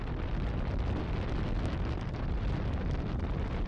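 Wind buffeting the microphone of a bicycle-mounted Cycliq camera while riding at speed: a loud, steady rumbling rush.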